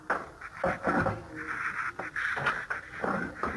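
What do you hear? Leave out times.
Knocks and clatter of a CRT television's power-supply circuit board being handled and turned over on a wooden workbench.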